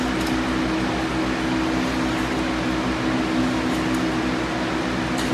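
A steady machine hum with a constant hiss, like a fan or motor running, and no distinct strokes or knocks.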